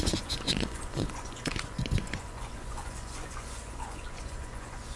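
Handling noise of a handheld camera being moved and set down: a quick run of knocks and rustles in the first two seconds or so, then a steady low hum.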